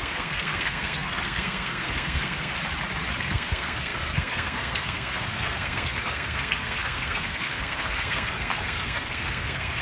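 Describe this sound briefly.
Steady rain falling, a constant hiss with scattered patter, mixed with scratching as a German Shepherd digs and claws at a wooden board on wet ground.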